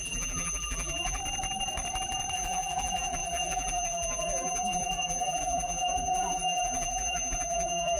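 Brass puja hand bell (ghanti) rung steadily and without pause, its clapper striking rapidly and holding a bright, sustained ring. Underneath, a softer lower tone swells and falls every three to four seconds.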